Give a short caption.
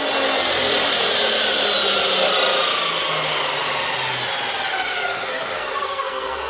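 DeWalt abrasive chop saw cutting through rectangular steel tube.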